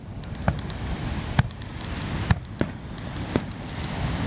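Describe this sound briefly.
Fireworks display: sharp bangs from bursting shells at irregular intervals, several close together at times, over a continuous low rumble.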